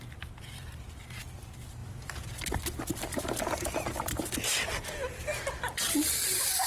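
Clicks and light knocking as a ketchup bottle loaded with baking soda is shaken. About six seconds in, a sudden loud hissing spray starts as gas from the baking soda reacting with the ketchup forces it out of the bottle.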